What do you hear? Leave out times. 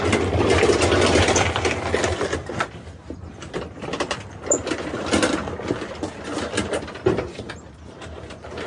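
A riding mower pushed by hand with its engine off.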